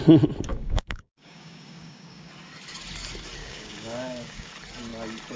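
A man laughs briefly, then a low, steady outdoor hiss with a faint voice now and then.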